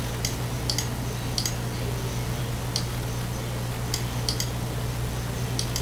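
Computer mouse clicks, sharp and irregularly spaced, some in quick pairs, over a steady low hum.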